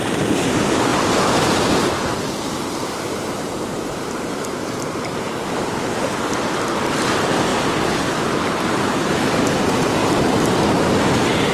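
Small surf waves washing up the shore, the wash swelling twice, about one and a half seconds in and again over the second half.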